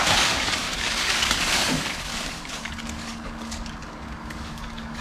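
Leaves, twigs and branches rustling and crackling as a cut sapling is dragged through dry brush, loudest in the first two seconds and then fading off.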